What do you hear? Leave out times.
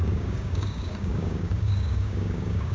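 Domestic cat purring steadily while in labour.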